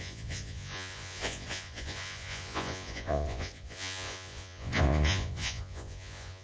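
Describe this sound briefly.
Hand trigger spray bottle spritzing soapy water onto gas pipe fittings in many short, faint spurts, leak-testing a newly connected gas line. A couple of soft knocks come later on.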